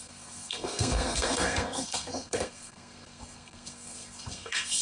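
Handling noise on a drawing desk: a low thump about a second in, then a quick run of clicks and knocks, then a short rustle near the end.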